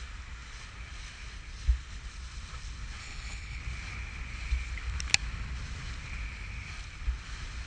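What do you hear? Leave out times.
Wind rumbling on an action camera's microphone and water rushing past a kiteboard riding across choppy water.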